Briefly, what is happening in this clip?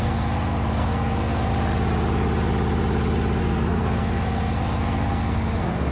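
Beko washing machine drum spinning with a loud low hum and a fast, rapid rhythmic banging, the machine's banging fault.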